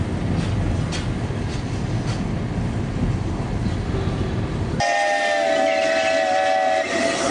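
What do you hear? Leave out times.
Steam tram running on rails: a steady low rumble with regular clicks of the wheels over rail joints.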